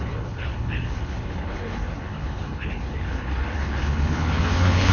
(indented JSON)
{
  "title": "Jacksons Ln, Scarborough, UK - gold cup 2022 ... twins practice ...",
  "date": "2022-09-16 10:59:00",
  "description": "the steve henshaw gold cup 2022 ... twins practice ... dpa 4060s clipped to bag to zoom h5 ...",
  "latitude": "54.27",
  "longitude": "-0.41",
  "altitude": "144",
  "timezone": "Europe/London"
}